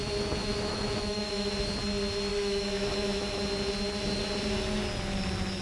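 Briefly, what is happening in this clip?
Quadcopter's electric motors and propellers droning steadily in flight, heard from the camera mounted on the craft, over a rushing-air rumble.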